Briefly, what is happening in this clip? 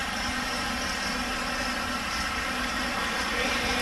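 A steady mechanical hum with a constant low rumble, unchanging throughout.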